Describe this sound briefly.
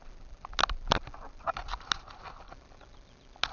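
Handling noise from the camera being moved about: scattered clicks and knocks.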